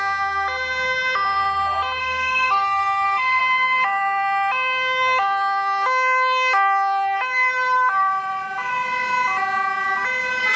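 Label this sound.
fire truck siren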